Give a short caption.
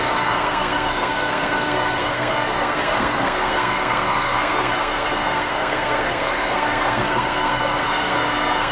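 Electric heat gun blowing hot air steadily to dry wet watercolour paint.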